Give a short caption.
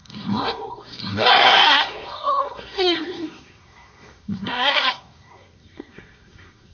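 A doe goat in labour bleating several times as the kid in its sac is pushed out.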